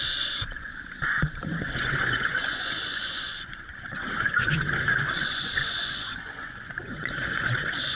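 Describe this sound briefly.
Scuba regulator breathing heard underwater.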